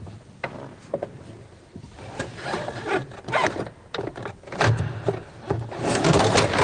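Clicks, knocks and rubbing from a small aircraft's cockpit as the pilot settles into the seat and works a red-handled hand lever. The handling grows busier in the second half, with the sharpest click about two-thirds through.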